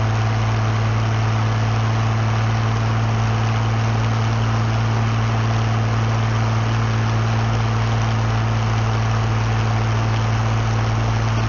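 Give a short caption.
Rolls-Royce Merlin 20 V12 aero engine on a ground-running stand, running at a steady idle with its three-bladed propeller turning, a loud, even drone with no change in speed.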